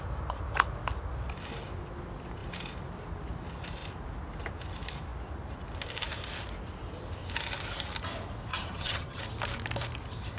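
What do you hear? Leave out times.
Cedar being worked with hand tools: a knife shaving the wood and a hand auger boring into the log. It is a string of small scraping clicks and crackles.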